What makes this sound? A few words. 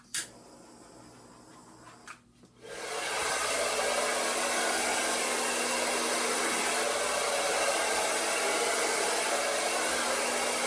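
hair dryer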